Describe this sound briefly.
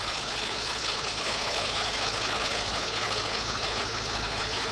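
Farm tractor's diesel engine running steadily.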